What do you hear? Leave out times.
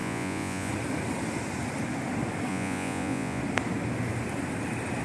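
Allegheny River floodwater lapping and washing across a submerged road: a steady rushing wash.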